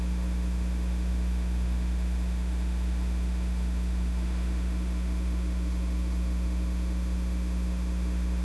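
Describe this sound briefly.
Steady low electrical hum with a ladder of higher overtones above it, unchanging throughout: mains hum in the recording.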